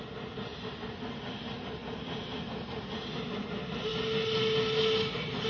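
Steam freight locomotive and train running, the noise growing louder as it comes closer. About two-thirds in, the locomotive's whistle starts: one long steady note with a short break.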